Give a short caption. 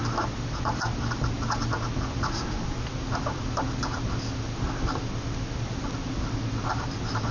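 A pen writing on paper: faint, irregular scratches and small taps as words are handwritten, over a faint steady low hum.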